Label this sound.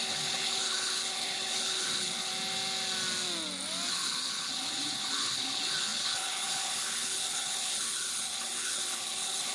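disc sander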